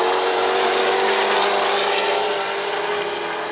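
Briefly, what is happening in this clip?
American muscle and sports cars lapping a racetrack one after another, their engines pulling hard, rising in pitch through each gear and dropping back at the upshifts. There are several separate passes.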